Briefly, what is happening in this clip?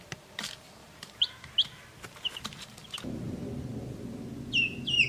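Black Sex Link (Black Star) chicks peeping.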